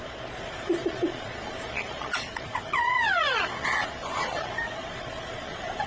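Indian ringneck parakeets vocalizing while feeding: three short low notes, a sharp click, then one loud falling call lasting under a second, followed by a few softer chirps.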